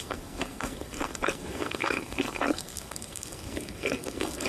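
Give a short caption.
Close-miked chewing of a mouthful of rice and shumai.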